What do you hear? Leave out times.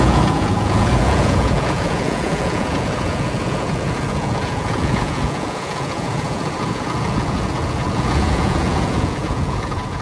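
Mahindra Yuvo 575 DI tractor's diesel engine running steadily just after starting, with noise from the radiator fan, whose bearing has failed.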